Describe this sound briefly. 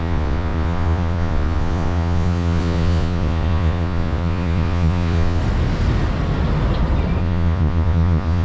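Steady road noise of a car driving along a highway: a low, even rumble of tyres on asphalt and engine, with no sudden events.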